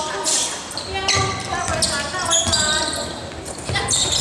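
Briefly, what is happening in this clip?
Basketball game in a gym: the ball is bounced on the hardwood floor among short sharp court noises, with voices calling out and echoing around a large hall.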